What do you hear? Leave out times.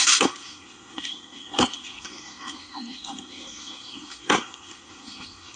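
Large knife chopping raw poultry on a wooden stump chopping block: about seven sharp chops at uneven intervals.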